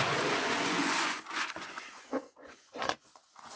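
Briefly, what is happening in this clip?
Dry feed pellets rattling and pouring as a small rubber bucket is scooped into a tub of them.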